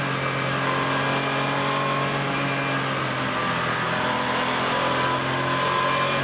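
Porsche 996 Cup car's flat-six racing engine heard from inside the cockpit at speed. The revs drop just at the start as the driver lifts or changes gear, then the engine pulls steadily and begins to climb again near the end.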